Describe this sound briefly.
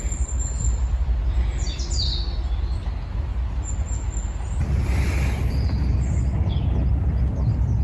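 Outdoor pond ambience: a steady low rumble with faint, scattered small-bird chirps now and then.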